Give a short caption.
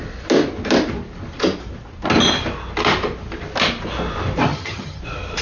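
Pistol shots fired in a small room.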